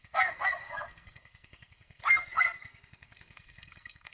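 A dog barking in two short bursts of two or three barks each, about two seconds apart.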